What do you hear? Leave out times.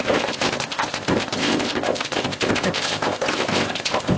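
Rain and hail pelting a car's windshield and roof, heard from inside the car: a dense, irregular patter of hits at a steady level.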